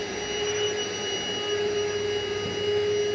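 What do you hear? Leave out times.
A machine running steadily with a high whine.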